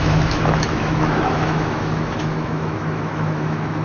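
Steady low hum of a boat engine on the water, easing down slightly over the first couple of seconds, with a few faint ticks.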